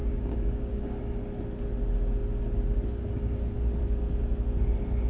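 Steady low hum of room background noise, an even electrical-sounding drone with no distinct tool sounds.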